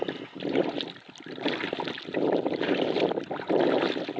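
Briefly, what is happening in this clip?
Water splashing and rushing around a canoe on the water.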